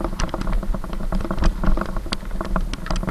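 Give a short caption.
Bicycle rattling and clicking as it is ridden: a dense run of irregular small clicks over a steady low hum.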